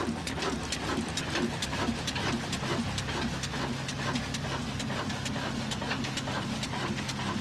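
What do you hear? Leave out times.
Old Ruston Hornsby stationary diesel engine with a large flywheel running steadily: a fast, even mechanical clatter over a steady low drone.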